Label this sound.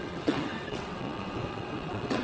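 power screwdriver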